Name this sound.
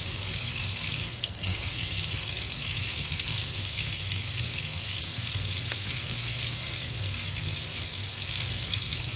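water tap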